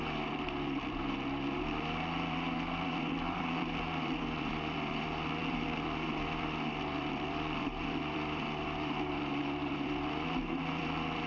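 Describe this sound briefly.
Two-stroke Sea-Doo personal watercraft engine running at speed over the water, its pitch rising and falling with the throttle, under the rush of water and spray.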